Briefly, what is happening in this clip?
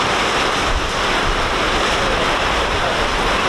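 Heavy rain pouring down, a loud, even rushing noise with no let-up.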